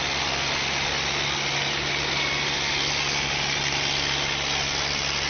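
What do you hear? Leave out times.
Swaraj 855 and Sonalika tractors' diesel engines running steadily under heavy load, the two tractors chained back to back and pulling against each other in a tug-of-war.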